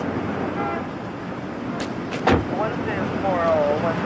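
A car door shuts once with a sharp clunk about halfway through, over the steady noise of a car and roadside. Short falling pitched tones sound near the end.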